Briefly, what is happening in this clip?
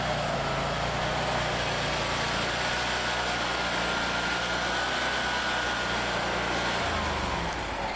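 Carlton SP4012 stump grinder's Kohler 27-horsepower Command Pro V-twin gas engine running steadily as the machine is driven and steered.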